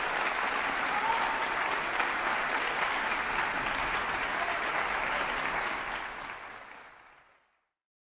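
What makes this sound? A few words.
applause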